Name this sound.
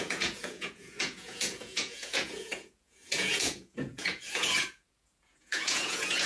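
spirit level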